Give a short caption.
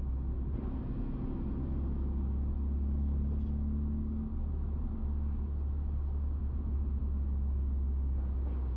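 Turbocharged 2.0-litre B48 four-cylinder of a BMW 120i on a Stage 2 tune, heard from inside the cabin while driving: a steady low rumble of engine and road noise.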